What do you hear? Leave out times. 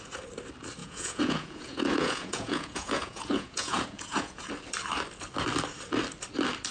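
Crunchy buckwheat chunks crunching as they are broken apart by hand, bitten and chewed: an irregular run of crisp crunches with brief pauses, louder in a few clusters.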